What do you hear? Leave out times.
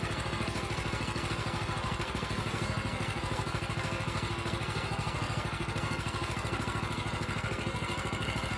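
Portable band sawmill's gas engine running steadily as the blade cuts along a log, the saw head pushed down the track by hand.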